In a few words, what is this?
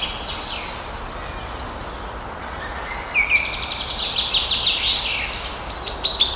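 bird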